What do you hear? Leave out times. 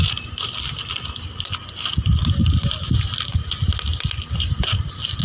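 Parcel wrapping being torn and pulled open by hand, with irregular rips, rustles and crinkling of the white wrapping and a paper slip.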